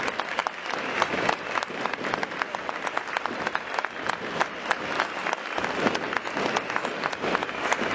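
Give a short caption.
Large crowd clapping continuously, a dense and steady patter of many hands, with voices mixed in.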